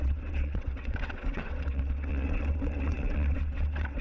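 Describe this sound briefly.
Mountain bike riding fast down a dirt and gravel downhill trail, heard from a camera mounted low on the front fork: constant wind buffeting on the microphone under tyre noise, with frequent knocks and rattles as the bike goes over rough ground.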